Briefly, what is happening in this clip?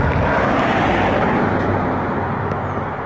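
A car passing along the road.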